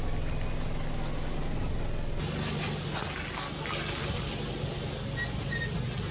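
Car tyre rolling slowly over vegetables on wet concrete, over a low steady hum. About halfway through comes one sharp crack, followed by a few smaller crackles, as the tyre crushes a ridged green vegetable flat.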